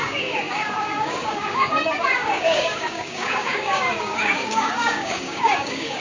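Crowd chatter: many high voices of women and children talking over one another.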